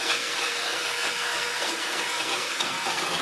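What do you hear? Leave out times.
Cordless power drill running steadily as it bores a hole through the car's sheet metal for a bonnet pin.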